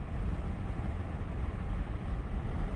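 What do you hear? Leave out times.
Steady road and engine noise inside a car's cabin at highway speed, mostly a deep rumble.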